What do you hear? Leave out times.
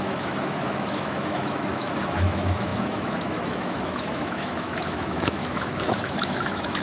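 Small decorative tabletop fountain: water trickling and splashing steadily, with small drips.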